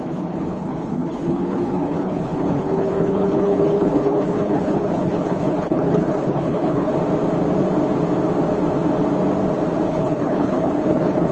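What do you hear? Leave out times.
Elgar SW3500A unit running: a steady whirring machine noise with a hum.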